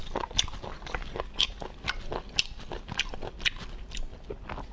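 Close-up eating of cooked snails: sucking the meat from the shells with wet lip smacks and slurps, and small clicks of the shells, several short sounds a second.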